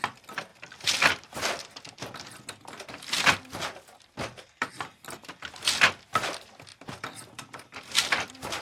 London Borough of Islington, Greater London, UK - Wendy Morris Weaving
This is a recording of Wendy Morris of the Handweaver's Studio, London, weaving on her loom. Unfortunately the recording was actually made in her home and not the noisy environment of the Handweaver's Studio and Gallery, but I don't know her exact address and so have located the sound to the studio and gallery since she is the custodian there. If there were no customers in the shop, the rhythm of her weaving would ostensibly sound very similar... at least this way you can get an idea of the sounds of Wendy Morris weaving on a floor loom!
March 2012